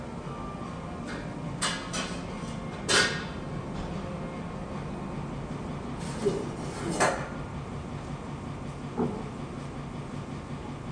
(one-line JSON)
{"title": "Köln, Maastrichter Str., backyard balcony - neue maas 14, midnight", "date": "2009-04-24", "description": "24.04.2009 00:00 night ambience: radio, kitchen noise, midnight news", "latitude": "50.94", "longitude": "6.93", "altitude": "57", "timezone": "Europe/Berlin"}